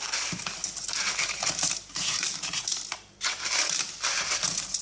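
Ice shavings and chunks pouring and sliding out of a plastic container onto ice in a stainless-steel food-chopper bowl: a dense, gritty crackling and crunching of ice, easing briefly about two and three seconds in.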